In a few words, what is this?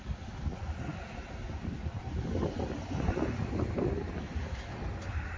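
SUV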